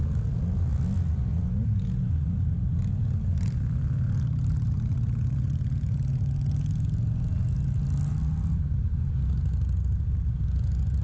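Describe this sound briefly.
A long column of motorcycles, many of them cruisers, riding past at low speed: a steady, dense low engine drone, with individual bikes revving up and down as they pass.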